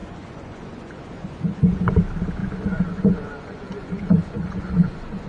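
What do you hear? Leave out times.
Kayak being paddled with a double-bladed paddle.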